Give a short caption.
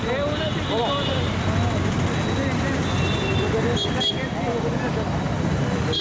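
Busy street noise: traffic running, with vehicle horns tooting now and then, over a crowd's chatter.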